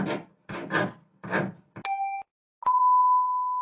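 A run of rasping bursts about half a second apart, then a short beep about two seconds in, then a click and a steady high test tone, the kind played with colour bars, starting about three seconds in.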